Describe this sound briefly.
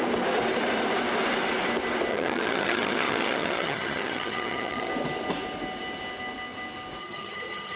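Level-crossing bells ringing with a rapid, even pulse.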